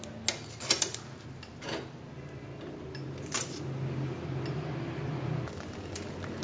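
Leaf-wrapped rice parcels being turned on a sate grill over a low flame: a few sharp clicks and taps over a low steady hum, which stops about five and a half seconds in.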